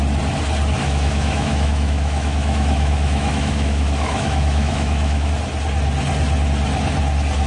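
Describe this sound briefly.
Twin inboard gasoline engines of a 1978 Carver 28 cabin cruiser running under way: a steady low drone, with the rush of wind and water over it.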